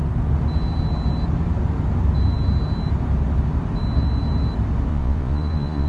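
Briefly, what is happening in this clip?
Excavator diesel engine running steadily as it digs and swings.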